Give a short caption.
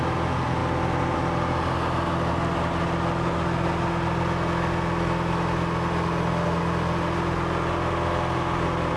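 Cessna 172's single piston engine and propeller running at a steady drone, heard from inside the cockpit through taxi, takeoff and climb.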